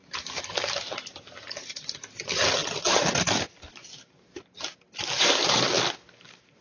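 A white paper Dunkin' Donuts bag crumpled and rustled by hand, crinkling in three bursts with short pauses between.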